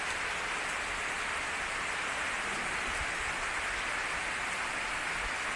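Heavy rain falling steadily, an even hiss of the downpour that neither builds nor fades.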